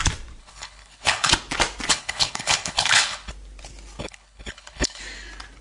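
A deck of tarot cards being shuffled by hand: a few flicks, then a quick run of card slaps lasting about two seconds, fading to faint rustling.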